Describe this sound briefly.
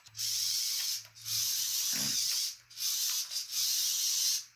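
Electric drive motors and plastic gears of a VEX robot car whirring as it drives on carpet.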